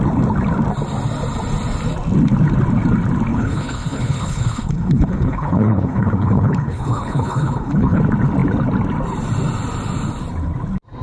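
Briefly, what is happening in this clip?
Scuba diver breathing through a regulator, heard underwater.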